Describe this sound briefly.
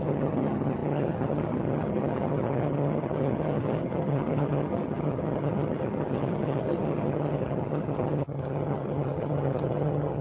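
Onion peeling machine running steadily with water from a hose washing through its spinning drum, the motor humming under the churning and splashing of water as wet onion skins drain out of the outlet.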